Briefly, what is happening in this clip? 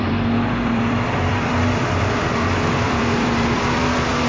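Toyota Land Cruiser pickup's 4.5-litre straight-six petrol engine working hard as the truck climbs through deep mud, its note rising and falling with the revs over a steady hiss of tyres churning the mud.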